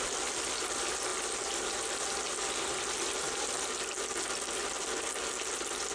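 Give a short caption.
Battered tilapia fillets deep-frying in hot oil in a cast-iron skillet: a steady bubbling sizzle.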